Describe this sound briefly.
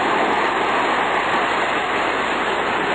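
Sea surf.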